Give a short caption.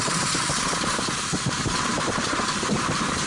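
Small motorcycles running on the move along a road.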